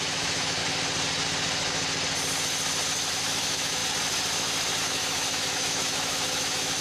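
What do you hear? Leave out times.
Bandsaw mill running steadily, its blade sawing through a teak log, with a constant hum and a high whine.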